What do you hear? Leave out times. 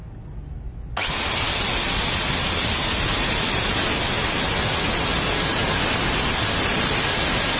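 Sliding compound miter saw cutting aluminium T-slot extrusion.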